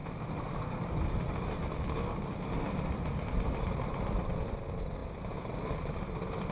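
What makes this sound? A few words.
scooter engine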